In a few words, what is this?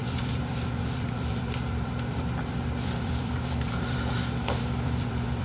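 room tone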